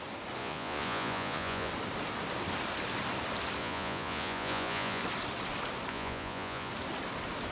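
River rapids: a steady rush of white water around a raft that does not let up.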